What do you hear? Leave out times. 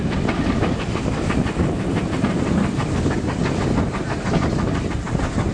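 Carriage of a heritage steam train running along the line: a steady rumble of wheels on rails with a clickety-clack over the rail joints, heard at an open carriage window.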